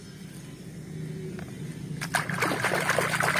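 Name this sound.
water splashing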